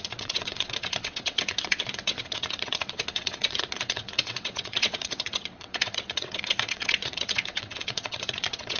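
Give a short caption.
HHKB Pro2 keyboard with stock Topre switches and stock keycaps being typed on quickly, a dense, even stream of keystrokes.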